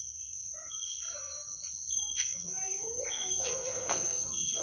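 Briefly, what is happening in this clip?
Night insects calling: a steady high cricket trill.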